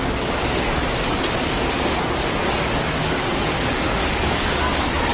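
Steady rain falling on a wet paved street, with scattered individual drops ticking close by.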